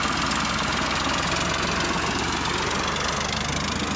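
Farm tractor's diesel engine running steadily as it pulls a trailer past, its sound easing off slightly as it moves away.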